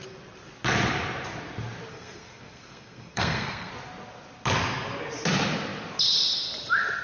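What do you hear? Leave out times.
Basketball game noise in an echoing gym: crowd voices and court sounds.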